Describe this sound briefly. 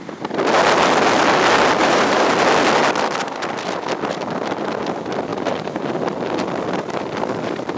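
Wind rushing over the microphone held out of the window of a moving High Speed Train, over the train's running noise.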